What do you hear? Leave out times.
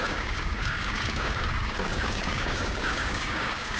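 Mountain bike riding fast down a dirt singletrack: a steady low wind rumble on the mic, with the rattle and clatter of the bike and tyres over the rough trail.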